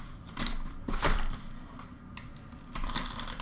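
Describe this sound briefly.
A cardboard box being handled and opened by hand.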